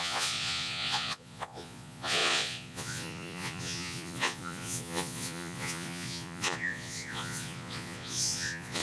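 Leafy stalks rustling as the yam plant is pulled, then a digging tool striking soil with several sharp knocks at irregular spacing, about one every two seconds, while an elephant foot yam tuber is dug out.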